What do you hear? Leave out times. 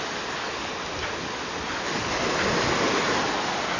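Small sea waves breaking and washing up a sandy shore, the surf swelling and easing.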